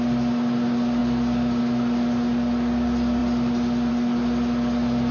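A steady low hum, one strong tone with fainter overtones above it, over a faint hiss.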